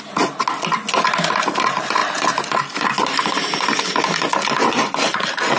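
A metal spoon stirring and scraping a thick shampoo, water and powder mix in a plastic tub, with quick, irregular clicks and scrapes against the container. This is the first stage of mixing a homemade slime.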